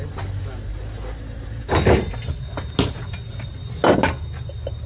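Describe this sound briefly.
Sharp knocks and taps.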